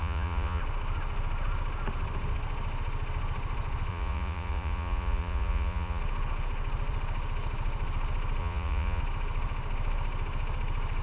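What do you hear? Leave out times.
Motorcycle running steadily while being ridden, with a constant low rumble and no change in engine speed.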